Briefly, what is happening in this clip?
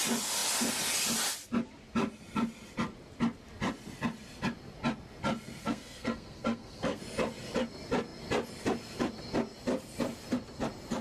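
Narrow-gauge steam locomotive pulling away.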